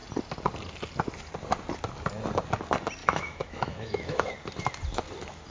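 A horse's hooves clip-clopping at a walk on tarmac: a steady run of sharp hoof strikes, several a second.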